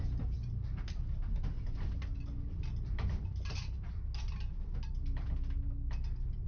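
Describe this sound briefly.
Diesel engine of a converted school bus running as it drives over a bumpy dirt road, a steady low rumble.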